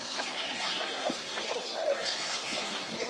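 Birds chirping with many short, high calls, mixed with a few lower, short cooing calls.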